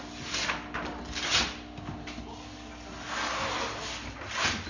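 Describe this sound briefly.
Handling noise from a handheld phone being moved while filming.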